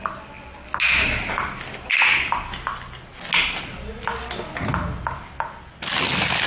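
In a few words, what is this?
plastic bag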